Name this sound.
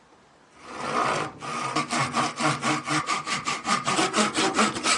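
power tool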